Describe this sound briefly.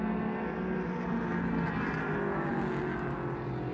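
Several mini stock race cars running at speed around an oval track, their engines heard together.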